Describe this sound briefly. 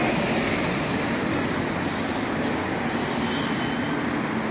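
Jet airliner passing overhead.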